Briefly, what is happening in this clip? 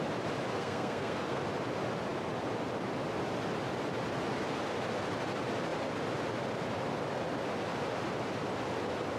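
Steady rushing wind noise with no engine note, even and unchanging throughout.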